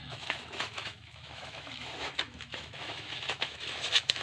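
Bubble wrap and plastic packaging crinkling and rustling as a parcel is unwrapped by hand, in irregular crackles, the loudest a little past four seconds in.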